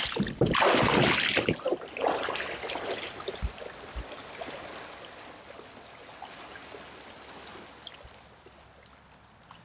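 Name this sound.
water splashing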